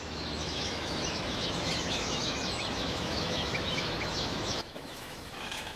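Many birds chirping together over a steady outdoor noise, cutting off abruptly about five seconds in to a quieter ambience.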